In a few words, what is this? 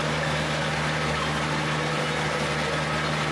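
hum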